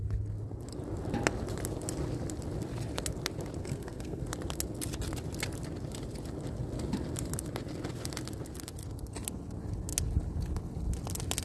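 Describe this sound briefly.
Dry twigs and leaves handled, knocked and snapped into place.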